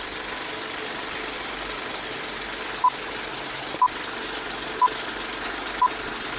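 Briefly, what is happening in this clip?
Vintage film-leader countdown effect: a film projector's steady rattle under film crackle.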